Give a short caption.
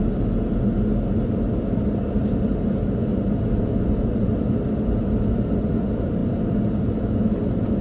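Steady engine and road rumble of a moving truck, heard inside its cab.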